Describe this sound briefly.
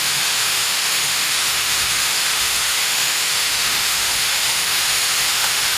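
Steady rush of a tall, thin waterfall pouring onto rock, an even hiss of falling water.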